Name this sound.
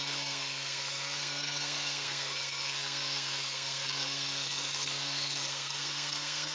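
angle grinder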